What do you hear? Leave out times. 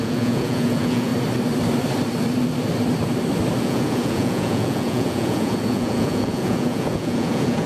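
Old East German passenger coaches running along the track, heard from an open coach window: a steady rumble of wheels on rails, dense with small clicks and rattles.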